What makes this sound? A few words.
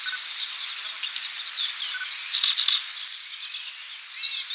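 birds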